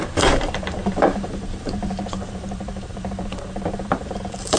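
Small flat screwdriver prying a plastic cover out of a hard disk's base: a few sharp clicks and scrapes, the loudest about half a second in, another about a second in and one near the end.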